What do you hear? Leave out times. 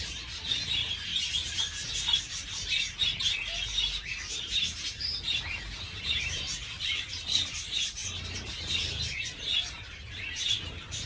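A flock of small aviary finches, zebra finches among them, chirping constantly in dense, overlapping short calls, with brief wing flutters as birds bathe in a tray of water.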